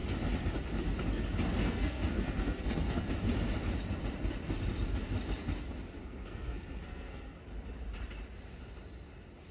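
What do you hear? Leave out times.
Hanshin Railway electric commuter trains rolling through a junction of track switches, their wheels clattering over the rail joints and points. The noise stays loud.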